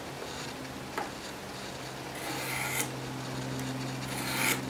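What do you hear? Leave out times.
A marking tool drawn along a steel rule, scratching into the wood in four or five short strokes, with a few small ticks of the tool and rule. A faint steady hum underneath.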